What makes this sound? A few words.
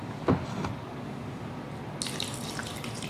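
pouring water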